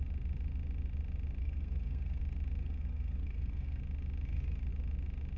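Steady low hum of a car engine running, heard from inside the cabin.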